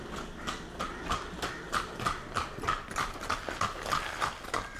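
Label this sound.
horse hooves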